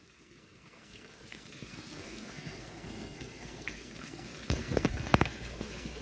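Pond water trickling and lapping as a crowd of carp jostle and gulp at the surface, with a quick cluster of louder splashes about five seconds in.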